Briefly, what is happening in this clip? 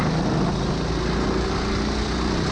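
Go-kart engine running hard, its note rising and falling with the throttle, mixed with wind rushing over the onboard microphone.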